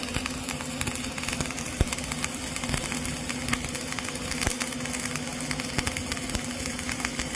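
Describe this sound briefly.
Flux-cored arc welding with CO2 shielding gas: the arc's steady frying crackle and hiss as the final-layer (cap) pass is laid, over a steady low hum.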